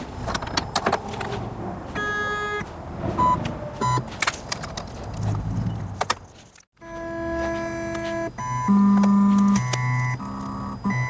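Clicks and handling taps on the machine's parts, then the Shapeoko 3 XXL's stepper motors whining in steady pitched tones that jump from pitch to pitch as the gantry is jogged into position for zeroing.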